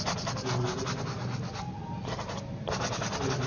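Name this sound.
pastel on paper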